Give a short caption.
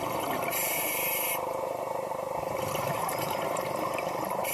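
Underwater recording: a steady hiss and rush of water noise.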